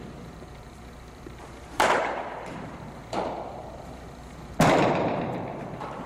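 Sharp baseball impacts in a large indoor hall: two loud cracks about three seconds apart, each leaving a long echo, with a softer knock between them.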